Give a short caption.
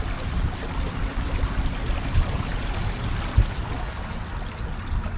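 Water rushing and splashing along the hull of a fishing kayak under way, over a low rumble.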